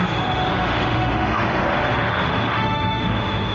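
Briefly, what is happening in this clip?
Bull terrier making small vocal sounds as it plays, with scattered sharp clicks and scuffs, and a steady high tone that keeps stopping and starting.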